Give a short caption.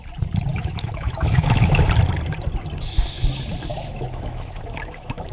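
Scuba regulator breathing heard underwater: long bubbling exhalations that swell and fade.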